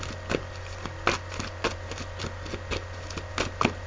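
A few light, scattered clicks and taps of tarot cards being handled while another card is drawn from the deck, over a steady low electrical hum.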